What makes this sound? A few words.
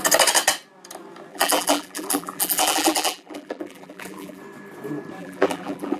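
drawer fitting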